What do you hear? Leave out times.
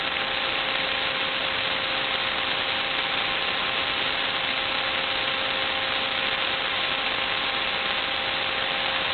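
Steady electrical hiss with a faint hum made of several steady tones, unchanging throughout: electrical noise on the sewer inspection camera's recording.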